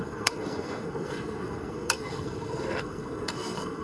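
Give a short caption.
Steel spatula stirring through watery curry gravy in a metal karahi, scraping and knocking the pan with a few sharp clinks, over a steady low rush.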